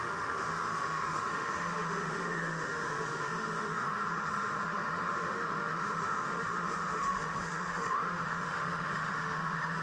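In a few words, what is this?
car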